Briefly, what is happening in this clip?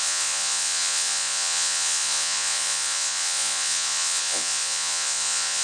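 Chopped tomatoes and onions sizzling steadily as they sauté in a nonstick skillet over medium heat.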